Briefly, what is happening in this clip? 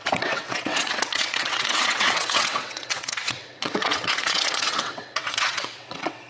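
Clear plastic shrink-wrap being torn off a cardboard trading-card box and crumpled by hand.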